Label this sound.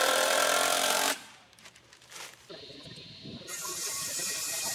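drill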